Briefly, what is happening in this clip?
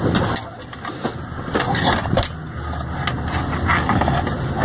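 Handling noise from a Pioneer DEH-1280MP car stereo head unit's sheet-metal chassis: scattered clicks, taps and scrapes of fingers on metal as it is turned over.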